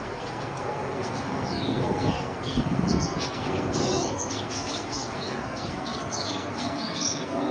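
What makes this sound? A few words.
goldfinch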